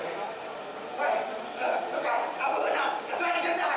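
A voice making short, high-pitched whimpering cries in several bursts, starting about a second in.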